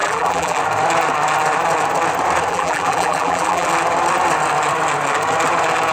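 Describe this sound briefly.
Newman Sinclair NS400 35mm cine camera running without film.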